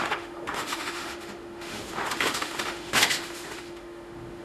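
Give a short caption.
Paper instruction booklet being handled.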